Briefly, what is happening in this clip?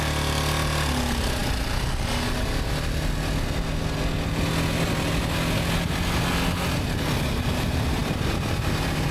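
Motorcycle under way.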